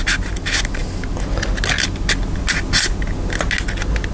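Plastic body shell of a Kato N gauge 0 Series Shinkansen motor car being pried loose with a thin card: a scattered series of small clicks and scrapes as the shell flexes off its locking pins.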